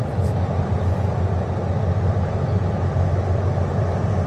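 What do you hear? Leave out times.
River cruise ship's engines droning steadily as it passes close by, the low hum slowly growing louder as the bow draws nearer.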